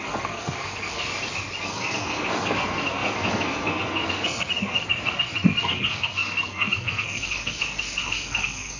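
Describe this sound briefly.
A steady chorus of tropical forest insects, a continuous pulsing buzz, with a few scattered animal calls.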